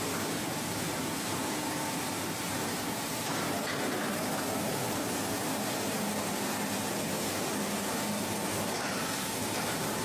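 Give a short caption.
Automatic carpet washing machine running.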